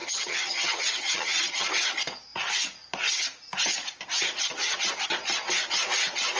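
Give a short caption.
A spoon stirring and scraping a thick, smoothie-like mix of fruit, yogurt and supplement powders in a plastic mixing bowl, in rapid strokes.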